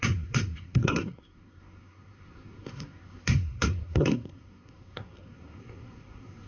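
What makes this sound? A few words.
hammer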